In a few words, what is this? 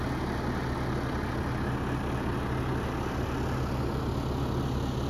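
truck engine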